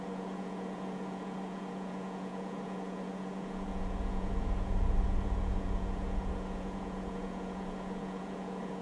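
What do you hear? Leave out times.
Cooling fan of a hobby battery charger running steadily with a faint whine, while the charger discharges a battery under load.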